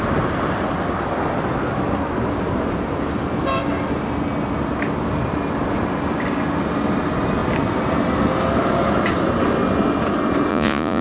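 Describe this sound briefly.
Electric street trams running on rails.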